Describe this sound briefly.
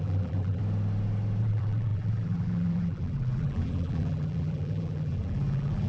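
1998 Damon Intruder motorhome's engine heard from inside the cab, pulling steadily as it accelerates onto the highway.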